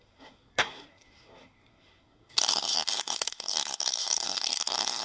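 MIG welder running a bead on steel: a steady, dense crackling hiss of the arc that starts about two and a half seconds in, after a quiet stretch with a single sharp click near one second.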